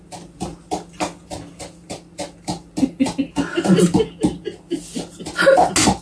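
Close-up chewing of crunchy raw vegetables, a quick even run of crunches about four a second. A short laugh or murmur comes about three and a half to five and a half seconds in, and a sharp click near the end.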